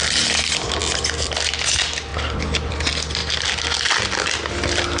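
Magic: The Gathering booster pack's foil wrapper crinkling and tearing open in the hands: a dense run of crackles, with sharper rips about two seconds and four seconds in.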